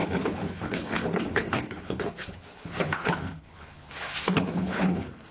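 A carpeted floor panel being handled and lifted out of the cabin sole: a run of knocks, clunks and scrapes, with a louder scraping stretch about four seconds in.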